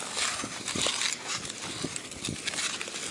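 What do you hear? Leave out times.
Hockey skate blades gliding and scraping on outdoor rink ice close to the microphone: a continuous crunchy hiss broken by stroke after stroke of blade scrapes.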